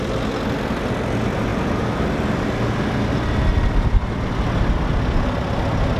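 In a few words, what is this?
tractor engine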